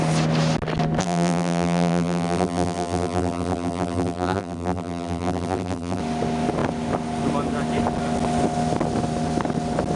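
Outboard motor of a small aluminium boat running steadily under way, with wind buffeting the microphone and a few brief knocks.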